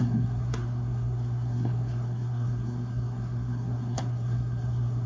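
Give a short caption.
Sharp single clicks at irregular intervals, about nine in all, from clicking on a laptop as a document is scrolled through, over a steady low hum.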